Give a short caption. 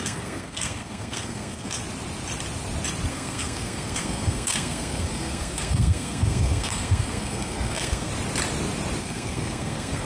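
Honor guard rifle drill heard from a distance.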